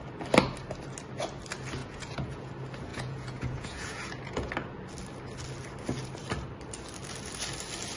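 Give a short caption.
Packaging being handled: scattered taps, scrapes and clicks as a seal is lifted and a paperboard box is opened.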